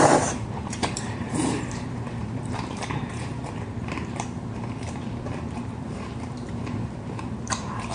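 A loud slurp of cold buckwheat noodles right at the start, and a shorter slurp about one and a half seconds in. After that comes quieter chewing with small wet clicks and smacks.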